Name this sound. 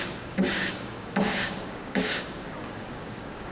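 ski tuning tool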